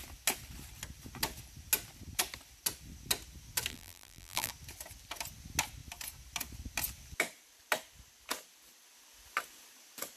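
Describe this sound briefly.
Machete chopping the leafy side branches off a cut bamboo pole.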